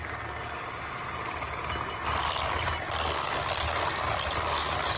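Electric hand mixer running at its highest speed, its beaters whipping a thick buttercream-style filling in a bowl. The sound is steady and grows louder about two seconds in.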